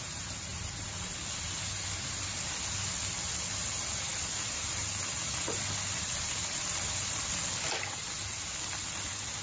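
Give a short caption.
Okonomiyaki sizzling steadily on a hot teppan griddle. A few light taps sound over it.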